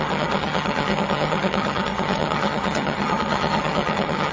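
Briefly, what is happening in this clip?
Mush cutter grain machine running steadily: a continuous motor-driven drone with a strong low hum, unchanging throughout as it processes grain.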